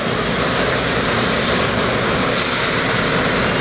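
A steady rushing noise with no clear pitch, growing slightly louder and brighter about two and a half seconds in.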